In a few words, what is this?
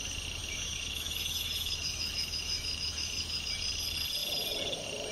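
owl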